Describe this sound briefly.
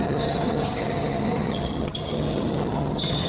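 Basketball shoes squeaking on a hardwood gym floor as players run and cut, many short high squeaks one after another, with the odd knock of the ball on the floor.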